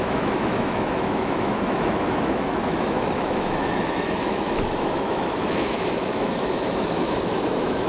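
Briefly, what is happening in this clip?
New York City subway shuttle train pulling into an underground station: a steady loud rumble of wheels on rails.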